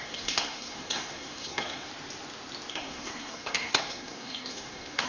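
Chicken pakora frying in hot oil in a kadai: a steady sizzle with sharp crackles, as a spatula stirs the pieces and lifts them out.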